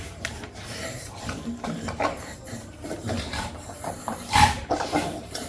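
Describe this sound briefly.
Pit bulls wrestling on a rubber mat: dogs growling in irregular bouts amid the scuffle of paws and bodies.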